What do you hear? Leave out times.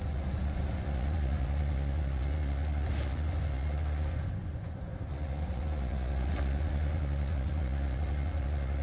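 Volvo VNL780 semi truck's diesel engine running at road speed: a steady low drone with road noise, easing off briefly a few times, and a few light rattles.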